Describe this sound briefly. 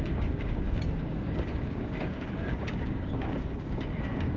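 Narrow-gauge train rolling slowly past behind two 1875 steam locomotives: a steady rumble of wheels on the rails with scattered clicks and clanks from the wooden cars.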